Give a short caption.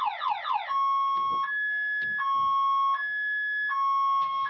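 A car alarm siren goes off when the door of the armed car is opened with the key. First come a few clicks and knocks from the lock and door.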